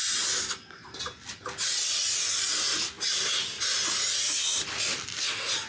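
Greater coucal hissing loudly at a hand held close to it, in long breathy bursts: one of about a second near the start, then longer ones with short breaks.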